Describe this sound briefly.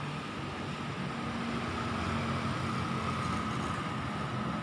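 Road traffic: motorcycles and cars driving past on a city street, a steady mix of small engines and tyre noise, with a steady high-pitched tone over it.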